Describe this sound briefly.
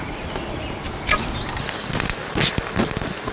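Knife blade of a multitool carving a dry wooden arrow shaft into a split prong tip.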